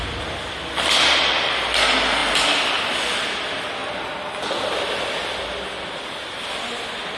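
Ice hockey play in an indoor rink: sticks, puck and skates on the ice, with three sharp slaps in quick succession about half a second in, each trailing off in an echoing hiss, over steady hall noise.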